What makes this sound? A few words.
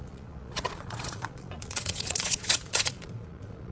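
card pack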